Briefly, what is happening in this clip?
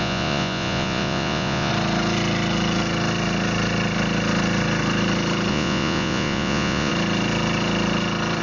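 A Keene mini 6-inch gold dredge's engine and water pump running steadily.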